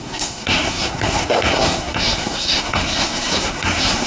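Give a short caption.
Chalk writing on a blackboard: irregular sharp taps as the chalk strikes the board, with soft scratching strokes between them.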